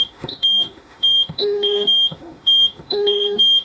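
Esaote Biomedica P80 electrocardiograph beeping as its keypad buttons are pressed: short high beeps about twice a second, with a lower buzzing tone coming in a few times.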